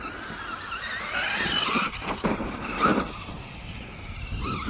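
Electric RC truck's motor whining, rising and falling in pitch as it speeds up and slows, with a few sharp knocks between about two and three seconds in.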